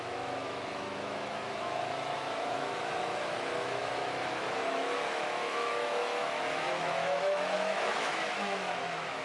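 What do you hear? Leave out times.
Exhaust note of a Subaru Exiga 2.0GT's turbocharged flat-four, fully warmed up and revved with the car standing still.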